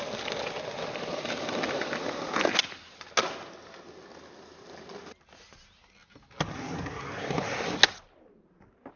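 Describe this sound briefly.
Skateboard wheels rolling over stone paving, broken by sharp clacks of the board's tail popping and landing, several times.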